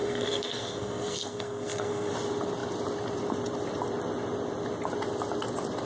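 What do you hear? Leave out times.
A dog licking and nibbling another dog's fur close up, making soft, irregular wet clicks and smacks over a faint steady hum.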